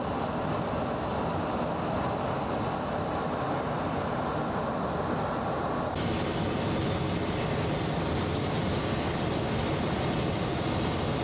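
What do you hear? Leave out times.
Steady rushing noise of airflow and engines inside a Boeing 737 flight deck in flight, with a faint high whine.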